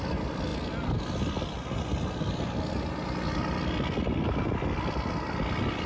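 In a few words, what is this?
boat engine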